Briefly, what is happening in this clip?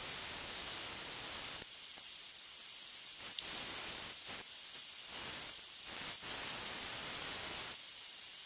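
Two butane cartridge blowtorches burning with a steady high hiss as they heat a copper tube for silver soldering.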